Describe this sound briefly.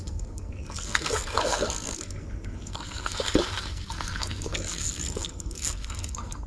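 A hooked fish splashing at the surface of the water as it is reeled in.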